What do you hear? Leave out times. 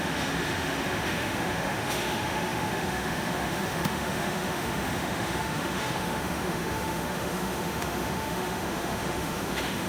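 Steady hum of production-line machinery.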